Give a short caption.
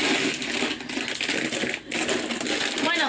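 An indistinct voice without clear words, over frequent knocks and rustling from items being put into a refrigerator.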